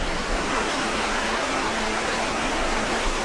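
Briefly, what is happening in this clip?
River rapids rushing over rocks: a steady, dense rush of water.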